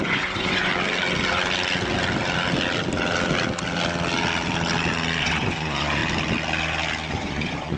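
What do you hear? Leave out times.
A propeller aircraft's engine running steadily, with a low, even tone over a noisy rush.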